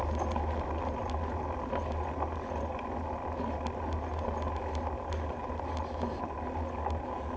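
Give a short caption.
Bicycle ride heard from a GoPro on the bike.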